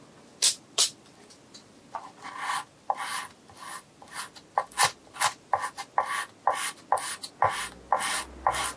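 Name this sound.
sanding block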